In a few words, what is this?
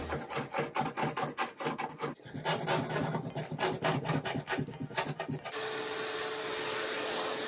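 card scraper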